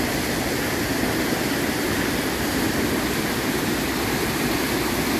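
Muddy floodwater of a river rushing and churning over rocks and a concrete crossing, a steady unbroken noise.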